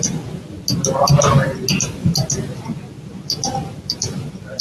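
Computer mouse buttons clicking at an irregular pace, about a dozen quick clicks, many coming as close pairs.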